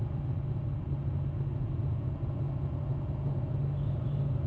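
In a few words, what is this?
wind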